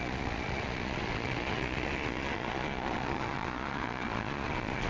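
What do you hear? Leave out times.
City bus pulling away from its stop and driving past close below.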